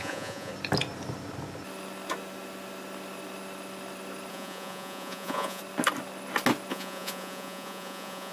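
Low steady electrical hum with a few small clicks and taps. A sharp click about six and a half seconds in is the loudest, followed by two fainter ones.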